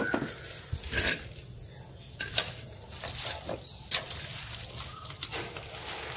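Light clicks and taps of a car A/C compressor's clutch pulley and housing being turned and handled, with faint animal calls in the background.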